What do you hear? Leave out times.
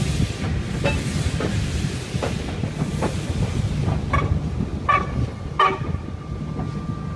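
Steam locomotive starting away with its cylinder drain cocks open.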